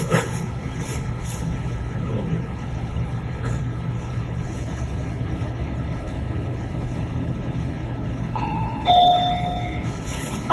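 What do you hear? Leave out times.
Fujitec elevator car travelling upward with a steady low hum from the ride.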